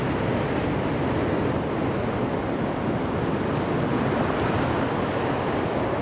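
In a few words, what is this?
wind and water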